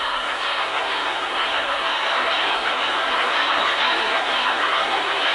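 Large marine diesel engine running in its engine room: a steady, dense mechanical din flecked with fine clattering.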